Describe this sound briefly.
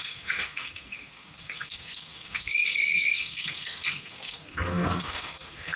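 Black-capped lory giving three short whistled chirps that rise and fall.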